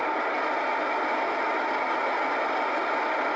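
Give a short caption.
Steady static hiss from an Icom communications receiver's speaker in FM mode, with no bass or high treble, tuned to the SO-50 satellite's downlink: noise only, no signal from the satellite is coming through.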